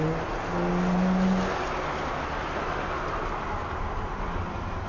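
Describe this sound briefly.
Porsche 911 GT3 RS flat-six engine running hard on track. Its note holds high.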